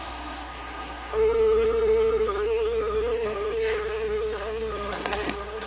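A meditation bell struck once about a second in. Its single steady tone, with a fainter higher overtone, rings on and slowly fades.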